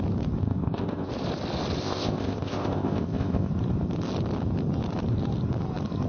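Steady, loud wind buffeting on the microphone of a moving two-wheeler, mixed with the vehicle's running and road noise.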